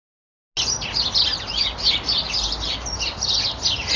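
After a moment of dead silence at the start, small garden birds chirping and singing, with many short high calls overlapping in quick succession.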